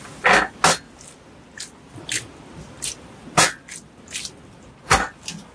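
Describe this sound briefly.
Spatula scraping and knocking against a stone-coated wok as a seafood stir-fry is tossed: about ten short, sharp strokes at irregular intervals.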